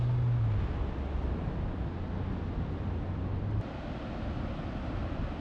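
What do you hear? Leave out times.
Four-wheel-drive ute engines working hard up a soft sand track, the revs rising and falling as the drivers feed throttle through the sand.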